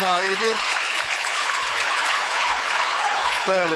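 Arena crowd applauding and cheering, a steady wash of noise, with a held, wavering voice in the first second and again near the end.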